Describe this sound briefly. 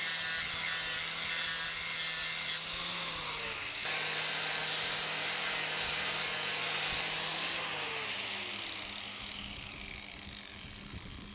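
Electric angle grinder grinding the steel of a double-bit axe head to reshape it: a steady motor whine under loud grinding hiss.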